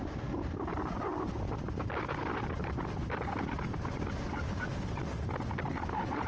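Wind buffeting the microphone on a moving scooter, with the scooter's engine running underneath in a loud, steady rumble.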